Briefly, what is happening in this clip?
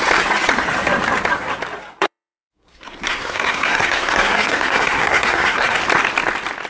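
Audience applauding, in three stretches broken by two short silences.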